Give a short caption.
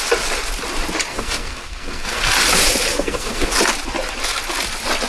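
A group of pigs crowding a feed pan and eating, grunting and squealing throughout.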